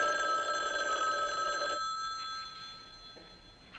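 Telephone bell ringing: one ring of about two seconds, then the bell fading out.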